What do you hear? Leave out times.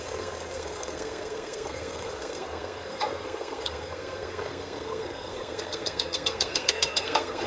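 Stick (arc) welding on an excavator track roller: the electrode arc crackling and hissing steadily over the hum of the welding set.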